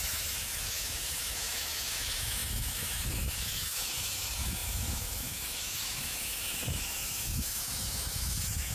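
Coil-cleaning spray gun on a garden hose spraying a jet into the dirty outdoor coil fins of a Trane gas package unit: a steady hiss.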